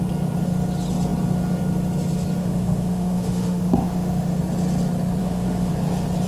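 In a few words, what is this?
hum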